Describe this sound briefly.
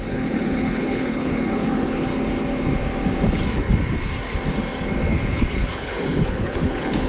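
Wind buffeting the microphone over a steady droning hum.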